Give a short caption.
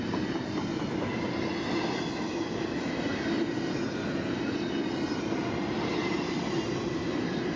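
Double-stack intermodal freight cars rolling past close by: a loud, steady rumble of steel wheels on rail.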